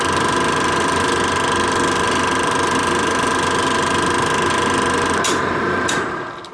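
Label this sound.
machine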